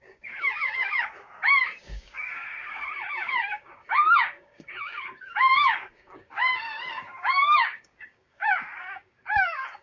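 Newborn whippet puppies crying: a dozen or so short, high-pitched whines, each rising and then falling in pitch, following one another with brief gaps.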